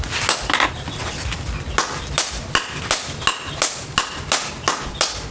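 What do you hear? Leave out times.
Hand hammer blows on red-hot car-axle steel on an anvil, forging an axe head.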